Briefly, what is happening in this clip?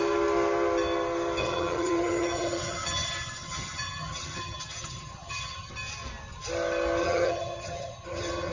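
Steam whistle of Everett Railroad steam locomotive No. 11 blowing two long blasts, a short one.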